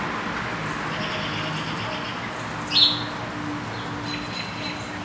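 A single short bird chirp, falling in pitch, about halfway through, over quiet background hiss and a faint steady hum.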